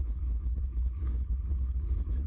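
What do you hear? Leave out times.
Steady, loud wind rumble on a handlebar-mounted camera's microphone during a ride, mixed with road and tyre noise.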